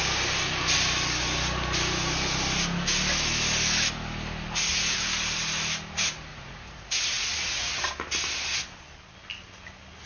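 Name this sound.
spray gun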